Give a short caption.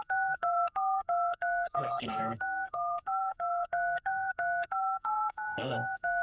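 Telephone keypad touch-tone (DTMF) beeps.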